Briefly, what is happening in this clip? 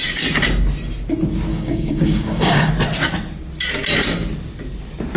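Irregular metallic clinks and clicks of a spanner working the screw of a bearing puller as it draws a bearing off a motor's rotor shaft.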